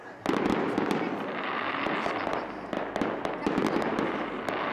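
Fireworks display: aerial shells bursting, with a sudden loud bang about half a second in, then many sharp reports over a dense crackle of glittering stars.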